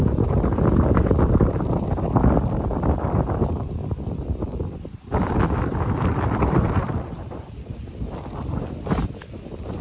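Wind buffeting the phone's microphone: a loud, unsteady low rumble that drops out briefly about five and a half seconds in and then comes back somewhat weaker.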